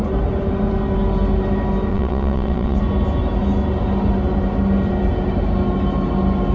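Cabin sound of a 2001 Mercedes-Benz O405NH bus under way: a steady drone and road rumble, with several steady whining tones from its ZF automatic gearbox and hub-reduction rear axle.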